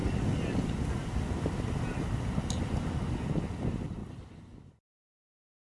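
Wind rumbling on the microphone over an outboard-less motor cruiser running on the river, a steady noisy wash with no clear engine note. It fades out about four seconds in and ends abruptly in silence.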